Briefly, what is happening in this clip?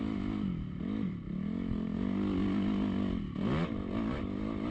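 Honda CRF250R's single-cylinder four-stroke engine revving up and falling back again and again as the dirt bike is ridden hard along a twisting dirt trail.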